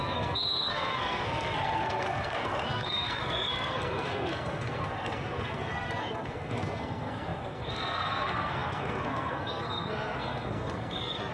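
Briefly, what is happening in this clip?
Indoor volleyball hall ambience: overlapping voices of players and spectators in a large echoing hall, with frequent short high squeaks of sneakers on the court tiles.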